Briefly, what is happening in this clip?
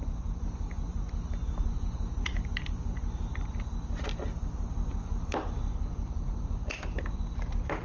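Plastic housing of a USB-C to 3.5 mm headphone adapter being cut and pried apart with a utility knife and fingers.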